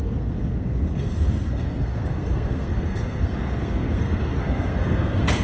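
Steady low rumbling noise of wind buffeting a phone microphone, with one brief sharp click about five and a half seconds in.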